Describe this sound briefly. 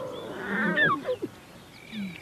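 Lion cubs mewing.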